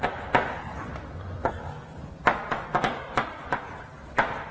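Chalk tapping and clicking against a blackboard as words are written: about a dozen sharp, irregular taps.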